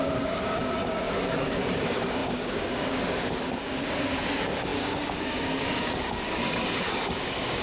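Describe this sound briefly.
Red electric S-Bahn multiple unit passing close by: its electric traction whine slides down in pitch while the wheels click over rail joints.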